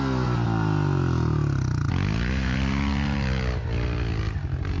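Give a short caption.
Honda CRF110F pit bike's small single-cylinder four-stroke engine revving under load, its pitch climbing and falling several times as the throttle is worked.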